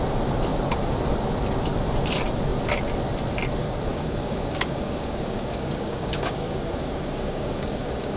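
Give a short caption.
Steady road and engine noise of a car heard from inside the cabin, with scattered light clicks and rattles. It gets slightly quieter as the car slows to a stop behind the vehicle ahead.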